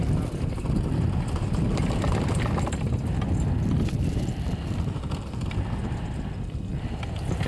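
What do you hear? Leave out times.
Steady low rumble of wind buffeting the microphone while riding up a detachable quad chairlift, with the lift's running noise underneath.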